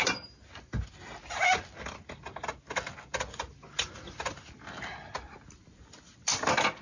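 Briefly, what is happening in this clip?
Irregular knocks, scrapes and rustling from handling a stainless insulated chimney pipe on a metal roof as its padded cover bag is pulled off.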